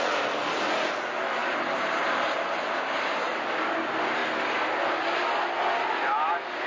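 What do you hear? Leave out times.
Pack of dirt-track modified race cars running laps together, their engines rising and falling in pitch as they go through the turns and down the straights. The engine sound goes on without a break.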